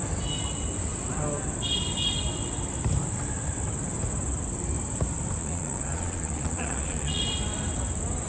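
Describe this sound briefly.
Crickets trilling steadily in a high-pitched band, with short distant shouts from players and a few sharp ball kicks.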